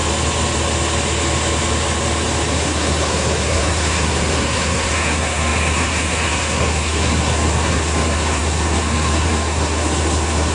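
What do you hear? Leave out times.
Large band sawmill's engine running steadily at idle, not cutting, with a loud low hum and a constant mechanical drone.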